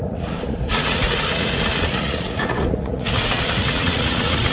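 Cordless impact driver (Milwaukee M12 Fuel) running in two bursts with a short pause between them, spinning a 12 mm exhaust hanger bolt out of a motorcycle frame.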